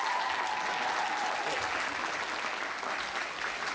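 Audience applauding, with a long high held note riding over the clapping for about the first two seconds.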